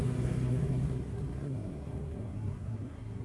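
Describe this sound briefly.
Road traffic passing close by.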